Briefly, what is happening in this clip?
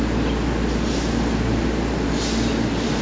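Taiwan Railway EMU3000 electric multiple unit beside the platform: a steady low rumble and hum of the train's running equipment.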